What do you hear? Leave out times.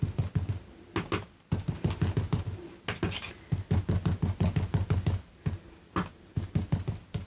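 Foam ink-blending tool dabbed repeatedly onto die-cut paper leaves on a mat, applying Distress Oxide ink.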